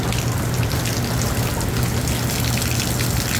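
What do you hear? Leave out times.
Moderate rain falling steadily, with many single drops ticking sharply on nearby surfaces.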